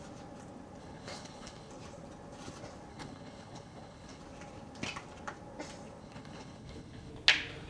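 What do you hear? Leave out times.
Hard plastic parts of a Dye i5 paintball goggle being handled as its lens clip is pushed free.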